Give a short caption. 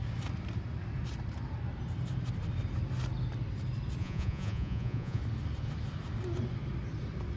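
Steady low hum of motor traffic on the street, with scattered sharp clicks and scrapes from a knife cutting through jackfruit flesh.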